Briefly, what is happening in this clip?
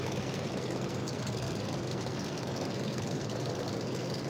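Jacobs radial aircraft engine in a 1939 Plymouth truck running loud and steady.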